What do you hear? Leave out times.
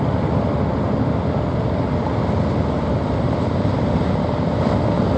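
Wooden fishing boats' engines running steadily over breaking surf.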